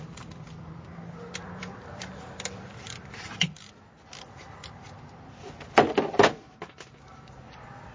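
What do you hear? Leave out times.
Hand ratchet with a 10 mm socket clicking and clinking as it loosens the coil-pack bolts.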